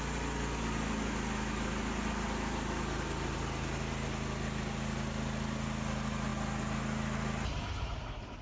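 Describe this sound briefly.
Walker riding mower's gas engine running steadily after its carburetor was cleaned of water and trash, its speed shifting a few times.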